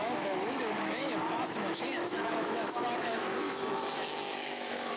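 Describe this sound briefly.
Several E-Mod race cars' engines running hard at racing speed, a thick, continuous blend of engine notes that keep rising and falling in pitch as the cars pass and power through the corners.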